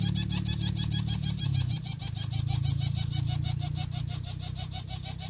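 Lesser coucal nestling begging as it is fed, a fast, even train of squeaky pulses over a low steady hum.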